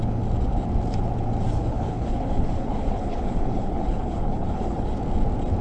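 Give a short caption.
A vehicle driving along a road, heard from inside the cab.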